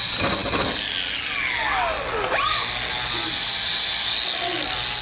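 Angle grinder cutting through a steel bar held in a vise: a high motor whine with a harsh hiss whenever the disc bites into the metal. About a second in, the whine drops steeply in pitch as the disc bogs down under load, then climbs back up sharply about two and a half seconds in.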